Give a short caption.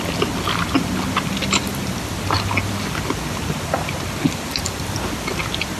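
A person eating instant ramen noodles off a fork: faint wet chewing and mouth clicks.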